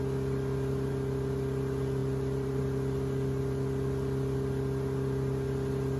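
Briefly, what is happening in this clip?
Towing motorboat's engine running steadily at cruising speed: a constant, unchanging drone over a steady rush of wake water and wind.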